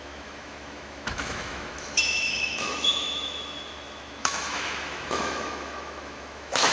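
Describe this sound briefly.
Badminton rally on a wooden court.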